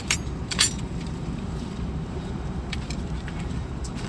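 Steady low drone of an Airbus A330-900neo cabin in flight. Near the start come two sharp handling noises about half a second apart, from a paper napkin and metal spoon being handled over a foil-covered meal tray.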